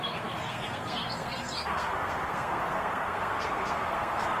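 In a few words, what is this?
bird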